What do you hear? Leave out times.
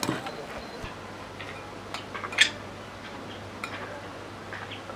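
A metal utensil clinking against a glass bowl while stirring dressed shredded red cabbage salad.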